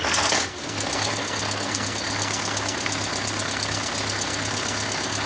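Detroit Diesel 8V71 two-stroke V8 diesel in a 1968 MCI 5A coach starting from cold: it catches abruptly with a brief loud flare, then settles into a steady, evenly pulsing idle.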